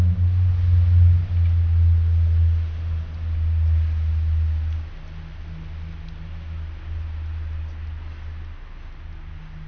while windows are open, Maribor, Slovenia - ice